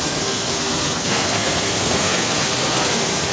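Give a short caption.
Steady loud hissing rush of industrial blasting and paint-line equipment.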